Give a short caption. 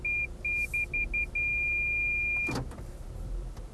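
Lexus parking-assist (clearance sonar) warning beeping.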